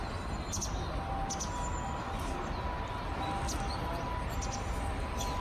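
Outdoor ambience by a garden pond: a steady low background noise with faint, short bird chirps now and then.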